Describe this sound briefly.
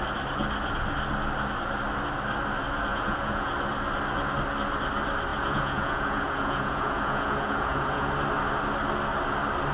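Black felt-tip marker rubbing and scratching steadily on sketchbook paper as a large area is coloured in, over a steady background hiss and low hum.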